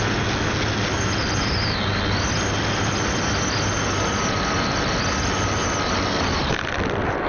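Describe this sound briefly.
Electric motor of an RC plane running with a wavering high whine and wind rush on the onboard camera.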